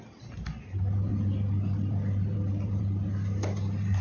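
A steady low hum, as of a motor or fan, that drops out for about the first second and then returns and holds. Faint soft rustles from a deck of tarot cards being shuffled by hand.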